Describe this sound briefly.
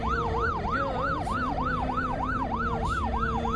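Police siren on a fast yelp.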